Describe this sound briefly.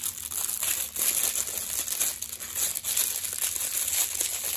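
Thin clear plastic bag crinkling as it is handled and opened to get small plastic parts out.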